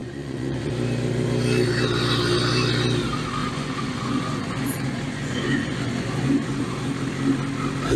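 Suzuki Hayabusa's 1299 cc inline-four engine idling steadily, then revved once near the end, the pitch rising and falling back.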